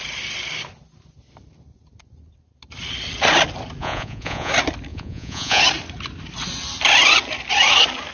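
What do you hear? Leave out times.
Toy RC cars' small electric motors and gearboxes whining in short on-off bursts as they are throttled.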